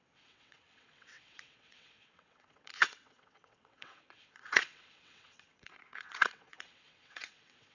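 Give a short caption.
Tough outer sheaths being torn and peeled by hand from a freshly cut bamboo shoot: irregular sharp cracking and tearing snaps.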